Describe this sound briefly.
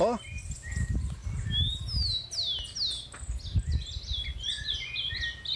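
Several birds chirping and calling.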